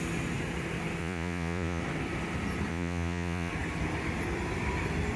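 New York City subway train of R68-family cars pulling out and moving away along the track: a steady rumble of wheels on rail with a low motor hum that fades near the end.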